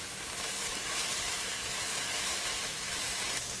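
Shredded cabbage, carrot and celery sizzling steadily in hot oil in a wok as they are stir-fried.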